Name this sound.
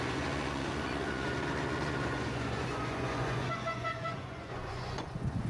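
vehicle engine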